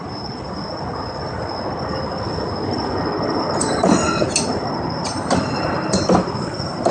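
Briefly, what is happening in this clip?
Sharp metallic clinks and clicks from a knife being spun and caught.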